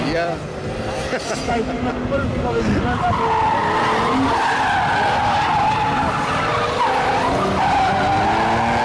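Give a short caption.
Drift cars' engines revving hard, their pitch climbing again and again as they slide, over steady tyre skidding noise.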